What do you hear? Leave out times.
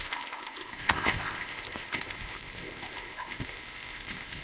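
Light rain: scattered drops pattering on the river and the plastic kayak as irregular small ticks.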